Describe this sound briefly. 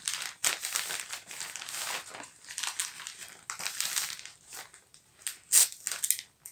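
Brown kraft wrapping paper crinkling and rustling as it is folded and creased around a parcel by hand.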